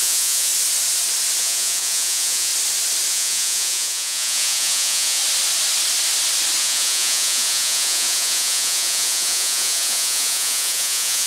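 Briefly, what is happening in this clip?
N-gauge model trains running on a layout: a steady, loud, high rushing hiss of metal wheels on track, with a faint motor hum underneath.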